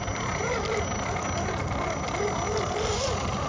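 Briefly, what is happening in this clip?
Axial SCX10 RC scale crawler driving through wet mud: its electric motor and geared drivetrain whine, the pitch rising and falling as the throttle is worked and the tyres churn.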